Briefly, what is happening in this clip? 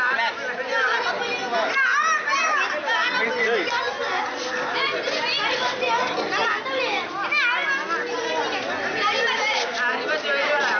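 Crowd of children chattering and calling out at once, many high voices overlapping in a continuous babble.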